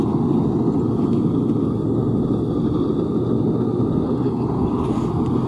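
Steady low engine rumble of a combine harvester running while it harvests rice.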